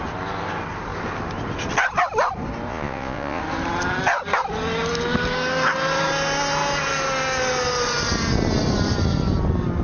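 A dog barks sharply twice, then an engine passes, its pitch sliding slowly down over several seconds, and low rumble builds toward the end.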